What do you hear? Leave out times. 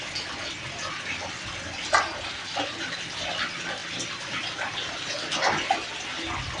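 Wet splashing and slapping as a hand rummages among freshly caught tilapia in a bucket of water, the fish sliding against each other. The small splashes come irregularly.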